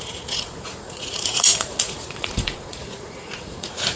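Scissors snipping through a paper blind bag, a few sharp cuts with the loudest about one and a half seconds in. Paper rustles near the end as the bag is pulled open.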